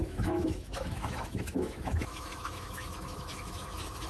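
Hands working raw goat meat in a stainless steel sink with a few irregular handling sounds. About two seconds in, a kitchen tap starts running steadily over the meat as pieces are rinsed and rubbed clean under the stream.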